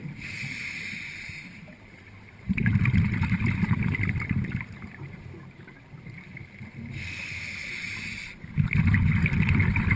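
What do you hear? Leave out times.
Scuba regulator breathing underwater: a hissing inhale through the regulator.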